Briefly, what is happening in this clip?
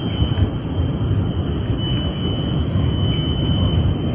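Chorus of insects and crickets in forest at dusk: a steady high-pitched shrilling with a softly pulsing band, over a low steady rumble.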